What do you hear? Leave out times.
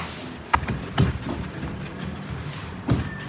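Sharp, irregular knocks and thumps of bread dough being slapped and pressed down on a work table.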